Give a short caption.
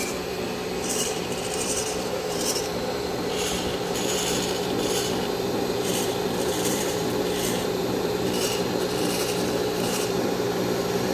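Power drill turning a threaded-rod capstan with a steady hum.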